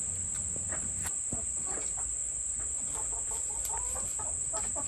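Black Australorp chickens clucking faintly in short soft notes, with a few light clicks, over a steady high-pitched whine.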